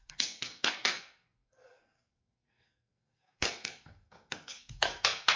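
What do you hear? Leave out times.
Sharp slapping strokes from a barefoot dancer's body percussion, coming in quick bursts of three to six with short silences between, about seven bursts in all.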